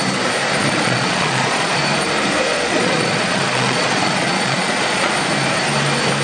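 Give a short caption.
Dyson Animal Ball 2 (UP24) upright vacuum cleaner switching on.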